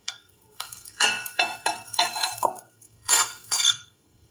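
Metal spoon clinking and scraping against glass dishes as mashed potato is spooned into a cut-glass bowl: about nine sharp clinks with a brief glassy ring, the loudest about a second and three seconds in.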